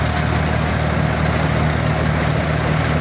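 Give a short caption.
Tractor engine running steadily, powering a maize thresher.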